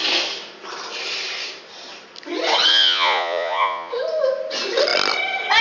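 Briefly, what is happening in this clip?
Children's voices: vocal noises that are not clear words.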